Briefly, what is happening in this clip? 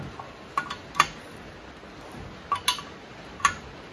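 Sharp metallic clicks and clinks, a few at a time and irregularly spaced, from a homemade cylinder-liner puller being tightened on its threaded rod as it draws a wet liner out of a Case 188D diesel engine block.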